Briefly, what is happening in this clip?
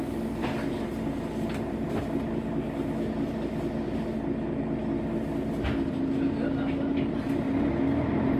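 Mercedes-Benz Citaro facelift city bus idling at a stop: a steady engine hum.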